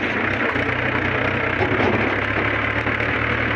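Farm tractor's diesel engine running steadily, heard from the seat: a low, even throb under a loud, constant mechanical noise.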